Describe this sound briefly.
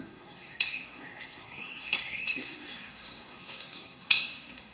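Plates, glass dishes and cutlery clinking at a meal table as food is set down and people start eating.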